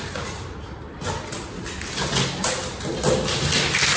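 Rustling and handling noises close to the microphone, with a sharp thud about three and a half seconds in.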